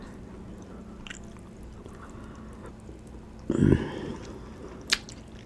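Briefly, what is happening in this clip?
Close-miked eating of sauce-covered rotisserie chicken.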